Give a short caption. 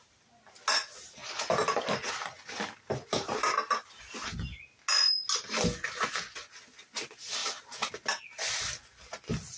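Roller racer go-kart's frame tubes and seat clattering and knocking as the fabric seat is worked onto the frame by hand. Irregular clicks and rattles, with a few low thumps.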